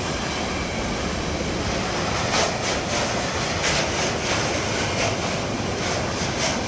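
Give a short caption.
Container freight train wagons rolling past at speed close by: a loud, steady rumble of wheels on the rails.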